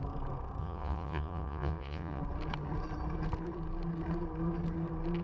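Mountain bike's knobby tyres humming on pavement while riding, a steady drone that rises slightly in pitch about three seconds in as speed picks up, with scattered light clicks and rattles from the bike.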